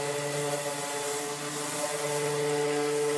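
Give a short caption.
Master Force random orbital sander running steadily as it sands a boat hull: an even motor hum over the hiss of the sanding pad on the surface.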